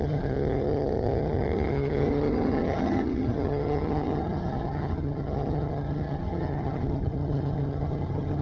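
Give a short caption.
Sport motorcycle engine running while riding.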